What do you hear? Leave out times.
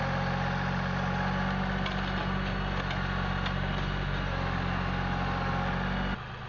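Tractor engine idling steadily.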